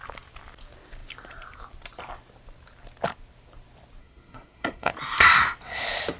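Close-miked chewing and mouth sounds of people eating rice and curry by hand, with sips from drinking glasses and a louder burst of noise about five seconds in.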